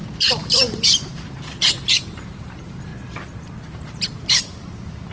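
Baby macaque giving short, shrill squeals, several in quick succession in the first two seconds and two more near the end, some dropping in pitch.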